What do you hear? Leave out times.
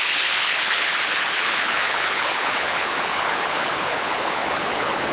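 White-noise downlifter from FL Studio's 3x Osc set to noise, run through a resonant band-pass filter whose cutoff is automated slowly downward: a bright hiss that sinks to a duller, lower wash while easing in level.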